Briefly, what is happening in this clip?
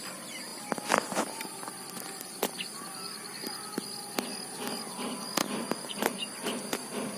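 Outdoor ambience: a steady high insect drone, with scattered light clicks and rustles and a few faint chirps.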